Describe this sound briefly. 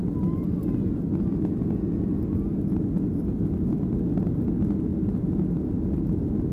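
Steady drone of a Boeing jet airliner climbing after takeoff, its engines and rushing air heard inside the passenger cabin, deep and even throughout.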